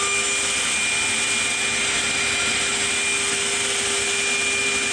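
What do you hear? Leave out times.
Builders Automation 5-axis CNC stair routing machine cutting: its 7-horsepower router spindle running steadily as it routes stair trenches into a clamped wooden board, a loud even machine whine over a rushing noise.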